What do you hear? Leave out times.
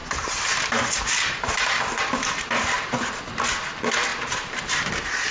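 Sunflower seeds pouring from a plastic bucket onto soil-filled growing trays: an uneven rattling hiss with many scattered clicks and knocks.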